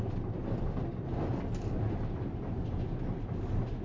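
Historic series 2800 tram running along street track, heard from inside its driver's cab: a steady low rumble of motors and wheels on the rails, with a few faint clicks.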